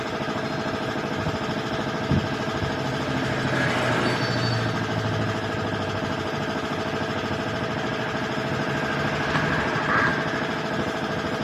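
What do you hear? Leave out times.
An engine runs steadily throughout.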